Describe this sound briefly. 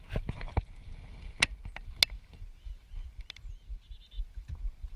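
Handling noise on a chest-mounted action camera: a steady low wind rumble with rustling, broken by several sharp clicks and knocks as a spinning rod and reel is handled and cast.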